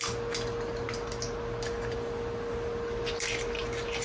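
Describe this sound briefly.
Metal kitchen tongs clicking and clam shells clinking as braised chicken and shellfish are set onto a serving plate.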